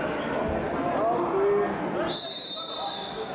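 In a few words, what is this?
whistle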